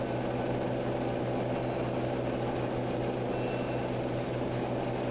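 Steady low hum and hiss of an old film soundtrack, unchanging throughout, with no distinct events.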